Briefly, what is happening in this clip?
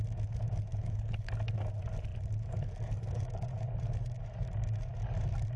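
Cyclocross bike ridden over frozen grass and leaf-covered dirt: steady rumble of the tyres and rattling of the bike, mixed with wind buffeting on the rider-mounted camera's microphone.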